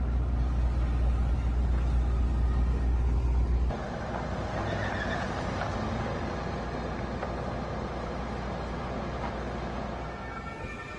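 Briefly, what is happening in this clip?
Distant emergency-vehicle siren sounding in alternating tones over a heavy low rumble.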